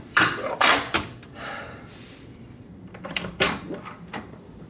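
An interior door closing: two sharp knocks from the door and its latch. About three seconds later come softer clicks and a knock as it is worked open again.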